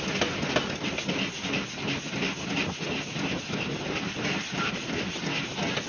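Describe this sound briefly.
Power forging hammer striking a red-hot steel bar on its anvil in a fast, steady run of blows, over the hiss and clatter of the machine.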